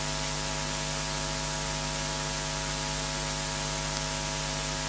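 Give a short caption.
Steady electrical mains hum and static hiss from the sound system.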